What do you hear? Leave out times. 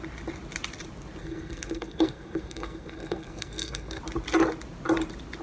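Scissors snipping and trimming clear plastic contact paper, with the crinkle of the paper being handled.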